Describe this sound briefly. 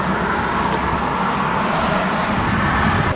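Small songbirds chirping and twittering in short bursts.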